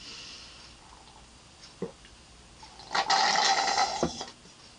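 A person drinking water through a straw from a glass: faint sucking, a small click about one and a half seconds in, then a loud, noisy sound lasting about a second as the drinking ends, finishing with a sharp click.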